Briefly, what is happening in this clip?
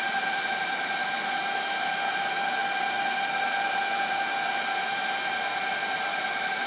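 Cooling fans of a rack-mounted SGI ISS-3500 storage server running steadily: an even rush of air with a steady whine of several high tones over it.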